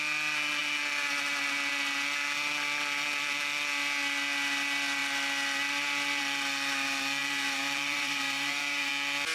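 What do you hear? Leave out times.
A 50 cc two-stroke mini dirt bike engine held at full throttle with no chain on, running unloaded at high revs as it is deliberately run to seize.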